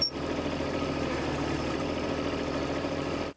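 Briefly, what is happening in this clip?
Small diesel engine of a 1.7-ton mini excavator idling steadily.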